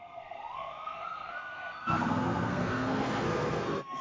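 Emergency vehicle sirens wailing, the pitch rising and falling, as vehicles approach. About halfway through, a louder, fuller layer of siren and vehicle noise cuts in suddenly.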